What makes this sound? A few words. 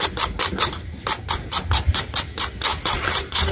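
knife scraping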